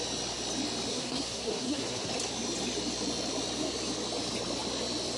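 Aquarium water bubbling steadily from an air-driven media filter, air bubbles breaking at the surface, over a steady low hum.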